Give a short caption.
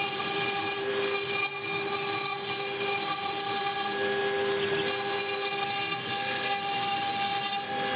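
CNC-6090 router spindle running with a steady whine as its bit mills wet sandstone, with a grinding cutting noise underneath.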